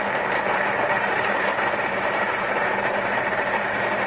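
Breville Super Q countertop blender running, pureeing roasted vegetables into a sauce. It dips briefly right at the start, then runs with a steady hum.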